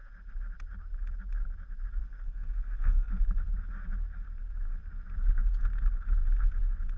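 Downhill mountain bike descending a rough dirt trail, heard from a helmet-mounted camera: steady wind rush and low rumble on the microphone, with rattling and knocks from the bike over the rough ground, the strongest knock about three seconds in.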